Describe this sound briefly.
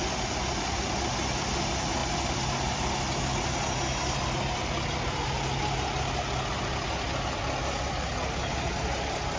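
Diesel crane-truck engine running steadily, driving the truck-mounted knuckle-boom crane's hydraulics during a boat lift.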